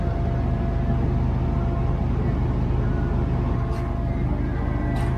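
A steady low engine hum runs throughout. There is a sharp knock at the start and two more knocks just before the end.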